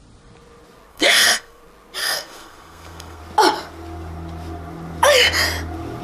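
A young woman gasping in pain as she wakes, four sharp gasps a second or two apart, the second one softer.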